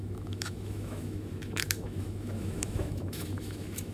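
Scattered soft clicks and crackles from handling a thin plastic cup and book pages, over a steady low hum.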